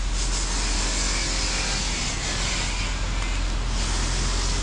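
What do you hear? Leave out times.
Road traffic: cars and trucks passing, a steady rumble and tyre noise.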